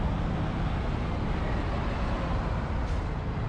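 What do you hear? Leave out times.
Steady road and traffic noise from a car driving on city roads, a dense rumble of engine and tyres.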